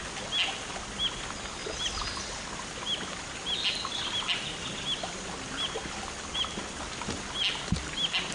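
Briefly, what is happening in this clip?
Outdoor bird sounds in two parts.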